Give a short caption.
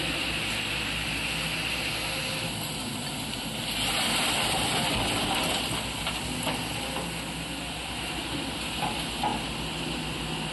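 SANY SY225 hydraulic excavator's diesel engine running steadily under load, with rock scraping and clattering as it works.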